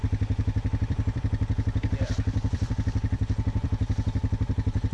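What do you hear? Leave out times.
A small engine idling steadily close by, a quick even pulse with no change in speed.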